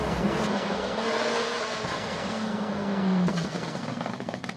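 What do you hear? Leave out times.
Rally car engine revving hard as it drives flat out on a gravel stage.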